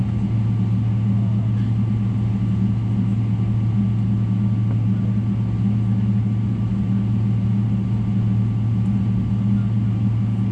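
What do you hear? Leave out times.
Steady cabin noise inside a Boeing 777-300ER: a constant low drone with a faint, even whine above it and no change in pitch or level.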